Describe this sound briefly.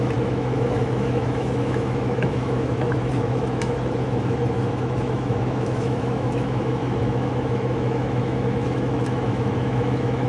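A pot of beef tripe and potato curry cooking on the stove, with scattered small pops and clicks over a steady low hum.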